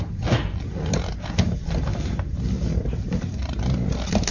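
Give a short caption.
Hands working a shifter boot over the gear lever and shift knob of a 5-speed manual, pressing it into place: irregular rustling and creaking of the boot material with scattered small clicks and knocks.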